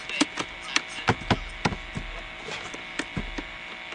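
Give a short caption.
Scattered sharp taps and knocks at irregular intervals over a steady electrical hum.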